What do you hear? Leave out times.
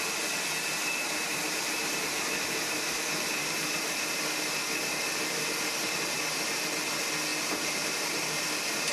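Shop-built horizontal metal-cutting bandsaw with flood coolant.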